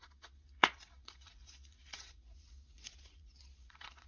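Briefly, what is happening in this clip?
A small coated-canvas Coach snap wallet being handled and opened.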